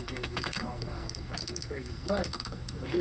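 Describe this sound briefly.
Low, indistinct voices talking, with bursts of rapid, irregular clicking and tapping over them.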